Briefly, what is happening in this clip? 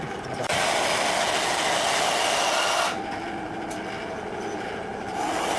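Bursts of sharp impacts.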